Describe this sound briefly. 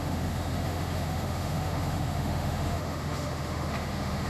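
A motor vehicle's engine running steadily with a low hum and road noise, its level creeping up slightly.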